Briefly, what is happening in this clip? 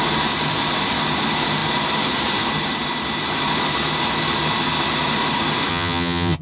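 Mazak Integrex i-630V/6 multi-tasking machine: a low rumble as its tool head swivels into position.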